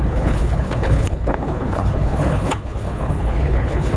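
Steady background noise of a large exhibition hall: a low rumble with indistinct voices, and a couple of brief knocks.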